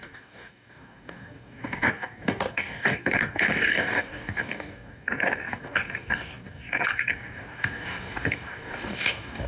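Chunky plastic building bricks clicking and knocking together and against a tabletop as they are handled and pressed together. The clicks are quick and irregular and start about one and a half seconds in.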